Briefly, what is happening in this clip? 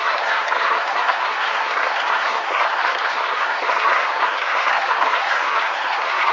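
Shallow stream running over rocks: a steady rush of water flecked with small splashes and gurgles.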